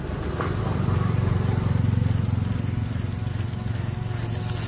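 Small 100 rpm dual-shaft geared DC motor turning a foam boat's paddle wheels: a steady low whirring hum.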